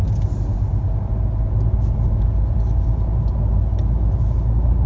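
Road and engine noise inside a moving car's cabin: a loud, steady low rumble.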